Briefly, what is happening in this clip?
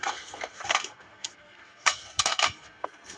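Dinner-set bowls and plates clinking and knocking against each other as they are taken out of a cardboard box and set down: a scattered series of sharp clacks, several in quick pairs.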